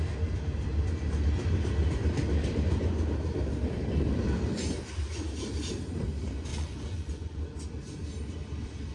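Freight cars rolling past close by: a heavy, steady rumble of steel wheels on rail that eases about four and a half seconds in, with a run of sharp high metallic clicks and squeals over the next two seconds.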